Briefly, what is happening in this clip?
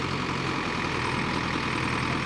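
JCB 3DX backhoe loader's diesel engine running steadily while the backhoe arm digs and swings soil, with a few short sharp knocks scattered through.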